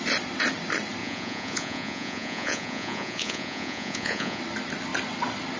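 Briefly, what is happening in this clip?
Irregular clicks and clinks of cooked snail shells knocking against a ceramic plate and each other as they are picked out of the rice by hand.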